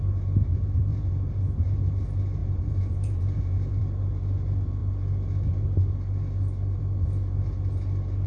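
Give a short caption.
A steady low hum throughout, with a few faint, sharp snips of tailoring scissors cutting cloth.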